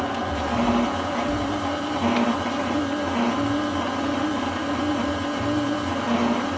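KitchenAid Classic stand mixer running steadily, its beater mixing wet cookie dough of brown butter, sugars, eggs and milk in a glass bowl; a steady motor hum whose pitch wavers slightly.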